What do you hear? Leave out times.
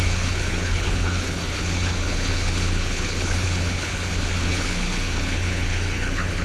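Engines of a passenger boat running steadily underway: a constant deep drone, with an even rush of water from the wake over it.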